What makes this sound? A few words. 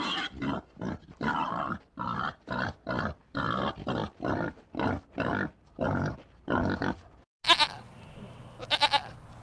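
leopard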